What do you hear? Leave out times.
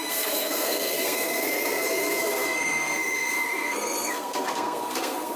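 Articulated boom lift's hydraulic drive running steadily as the boom moves, giving a high steady whine over a hiss. The whine's pitch shifts briefly a few times.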